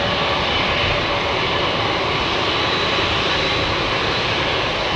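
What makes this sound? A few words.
jet engine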